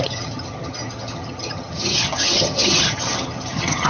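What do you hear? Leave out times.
Oily hands rubbing and patting vegetable oil over the skin of two whole scored carp.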